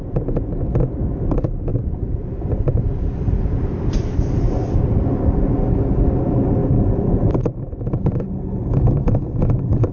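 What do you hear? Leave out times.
Wind and road rumble on a camera riding on a moving bicycle, with frequent rattling clicks from the camera and bike over rough pavement and cars driving behind.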